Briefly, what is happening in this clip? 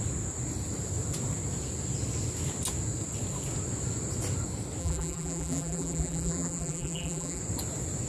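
Insects, crickets or cicadas, droning in one steady high-pitched unbroken tone over a low, even outdoor background. A few light clicks cut through it.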